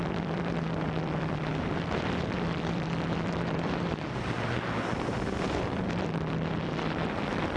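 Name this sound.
drone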